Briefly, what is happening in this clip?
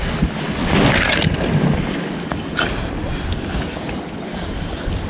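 Wind buffeting the microphone beside a river.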